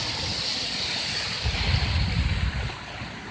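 Sea surf washing and breaking against a rocky shore, with a louder low rumble between about one and a half and two and a half seconds in.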